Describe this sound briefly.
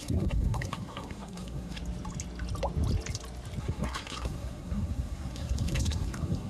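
Water poured from a small cup into a hose and bucket, dripping and splashing irregularly, to prime a 12 V RV diaphragm water pump so it doesn't run dry. A steady low hum sits underneath.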